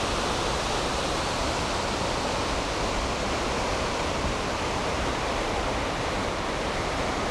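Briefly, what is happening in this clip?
Salto de Eyipantla waterfall and the rapids below it: a steady, even rush of falling and churning water.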